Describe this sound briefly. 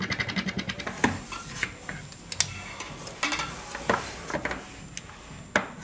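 Small clicks and taps of hand tools and phone parts being handled during a phone repair, opening with a quick run of about ten regular clicks.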